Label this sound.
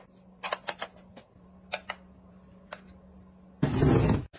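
handling noise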